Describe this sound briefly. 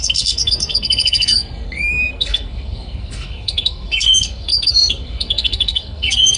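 Wild-caught European goldfinch singing: long, almost unbroken runs of high twittering, fast trills and quick rising and falling notes, with only short breaks between phrases.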